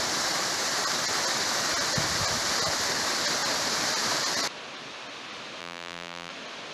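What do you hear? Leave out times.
Waterfall of the Islavita stream falling about 20 m onto rock, a steady rushing hiss of water, running at reduced flow.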